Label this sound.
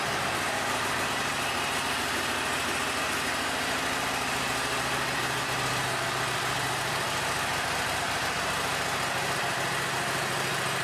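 motorcycle engine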